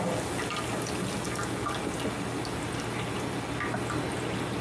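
Hot frying oil sizzling faintly, with scattered small pops and drips, as a wire mesh strainer of freshly fried flattened rice (poha) drains over the pan.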